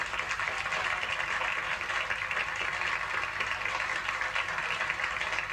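Audience applauding steadily, a dense even clatter of many hands.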